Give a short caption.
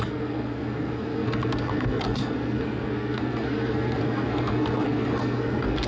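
Typing on a mechanical keyboard: a continuous run of sharp key clicks at an uneven typing rate, over a steady low hum.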